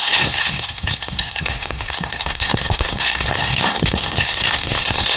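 Mustard seeds frying in hot oil in an open pressure cooker: a steady sizzle with scattered sharp pops as the seeds start to splutter, more of them from about one and a half seconds in.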